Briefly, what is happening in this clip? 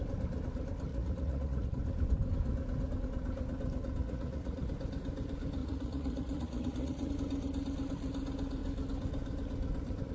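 Small motorboat's engine running at a steady speed: a constant droning hum over a low rumble, swelling slightly at times.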